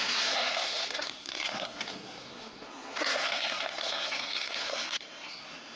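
Water poured from a plastic scoop onto chopped cassava in a metal pot, splashing in two pours; the second starts about three seconds in and cuts off suddenly about five seconds in.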